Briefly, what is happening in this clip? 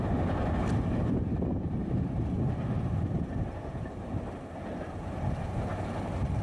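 Rumble of a diesel-hauled passenger train's coaches rolling away into the distance, mixed with wind on the microphone.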